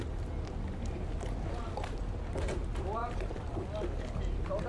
北寮村, Huxi Township - Waves and Tide
At the beach, sound of the Waves
Zoom H2n MS+XY
Penghu County, Huxi Township, 21 October 2014, ~15:00